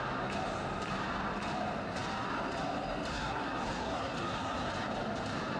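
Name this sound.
horse hooves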